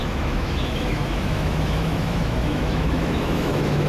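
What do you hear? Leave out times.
Outdoor city background: a steady low hum of traffic, with a few short bird chirps.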